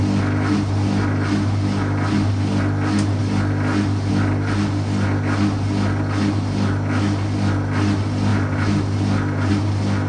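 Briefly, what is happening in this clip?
Beko BKY 2317 B front-loading washing machine running through its short 30-degree programme.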